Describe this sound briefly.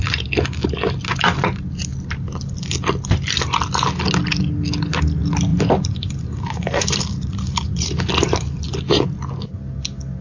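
Close-miked mouth sounds of a person biting into and chewing spicy sauced seafood, a run of sharp clicks and wet smacks.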